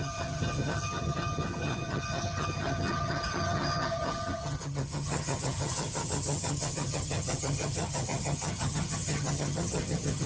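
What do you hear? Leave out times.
Three-foot narrow-gauge steam locomotive approaching and drawing close with its train: a pulsing low rumble of exhaust and wheels that grows louder.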